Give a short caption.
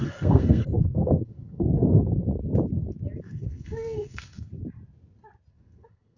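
Cordless Porter-Cable reciprocating saw with a wood pruning blade running as it cuts through a pine trunk.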